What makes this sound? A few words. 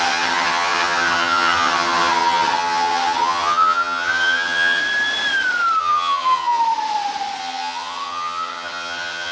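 police siren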